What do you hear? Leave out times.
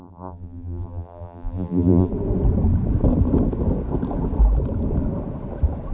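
Underwater sound of a fast-flowing river heard through a waterproof action-camera housing: a dense, muffled rush with scattered small knocks as a hand digs among riverbed stones.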